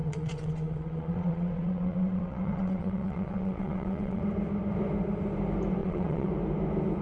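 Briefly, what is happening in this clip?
Copenhagen Metro train running through a tunnel, heard from inside the car: a steady rumble of wheels on rail under a motor hum.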